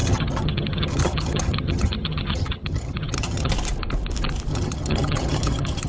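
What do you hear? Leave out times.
2012 Mazda 3 driven hard over a loose gravel rallycross course, heard from inside the cabin: the engine runs under load.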